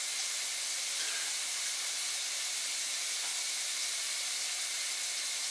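Steady, even hiss of room background noise, with nothing else standing out.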